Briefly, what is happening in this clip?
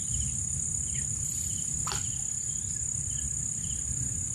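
Insect chorus: a steady high-pitched buzz.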